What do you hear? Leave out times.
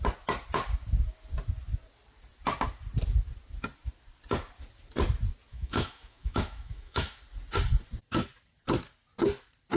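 A blade chopping into bamboo.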